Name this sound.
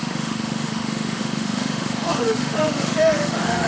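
go-kart engine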